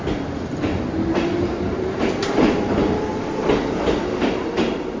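Battery-powered Plarail toy train running along plastic track: a steady motor whir with a faint low hum, and wheels clicking over the rail joints about twice a second.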